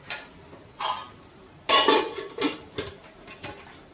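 Metal kitchen utensils clinking and clattering about six times, short sharp knocks with a brief ring, the loudest about two seconds in.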